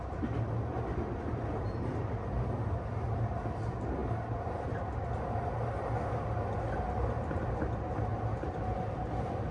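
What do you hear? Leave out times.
Tokyu new 5000 series electric commuter train running at speed, heard from inside the driver's cab: a steady rumble of wheels on rail.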